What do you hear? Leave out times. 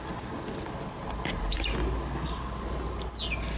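White wagtail giving short, high chirps that drop sharply in pitch, scattered irregularly, with a few sharp clicks louder than the calls.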